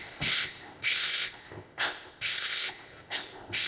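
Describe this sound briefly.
15 hp Fairbanks Morse Model N single-cylinder engine running on propane.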